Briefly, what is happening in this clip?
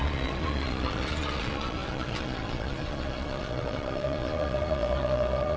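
Elevator car speeding through its shaft.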